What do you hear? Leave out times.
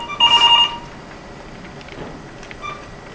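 Telephone ringing in a double ring.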